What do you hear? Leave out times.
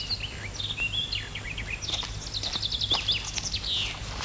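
Small songbirds chirping, a steady scatter of quick high calls and short trills, with a few faint clicks.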